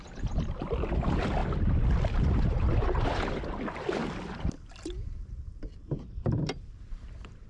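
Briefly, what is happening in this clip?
Kayak being paddled.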